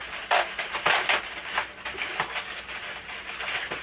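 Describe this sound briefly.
Cardboard Cadbury Dairy Milk advent calendars being handled at speed: doors pushed open and chocolates picked out of the plastic trays, with irregular rustling, crinkling and sharp clicks.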